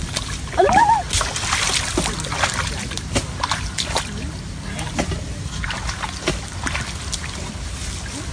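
Splashing and sloshing in shallow, muddy paddy water as people wade and a stick jabs at fish, with one sharp smack about a second in and a short vocal exclamation just before it. Scattered small splashes and ticks follow.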